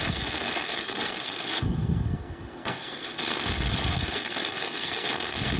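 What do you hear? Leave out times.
Yeswelder DP200 flux-core wire-feed welder arc crackling and sputtering as a bead is run.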